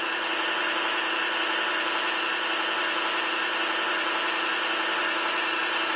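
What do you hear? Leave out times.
Radio-controlled model construction machinery running: the electric motors and drive gears give a steady, high whine made of several tones at once, with little change in level.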